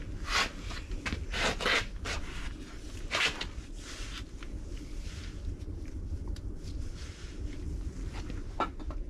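Light handling noises as a dial indicator and clamp are set up on an aluminium engine block: scattered rustles and scrapes, a few louder ones in the first half, and a single sharp click near the end.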